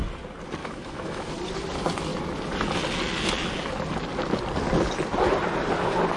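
Wind buffeting the microphone and tyres rolling over a leafy dirt trail while riding an electric bike, a steady rushing noise with a few sharp knocks about one and a half and four and a half seconds in.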